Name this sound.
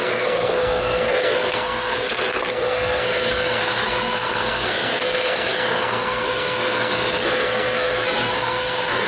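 vacuum cleaner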